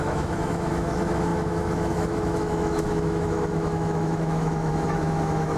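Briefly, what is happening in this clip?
Karosa B961 articulated city bus heard from inside the passenger cabin while running: a steady engine and drivetrain drone, with a whine that slowly falls in pitch.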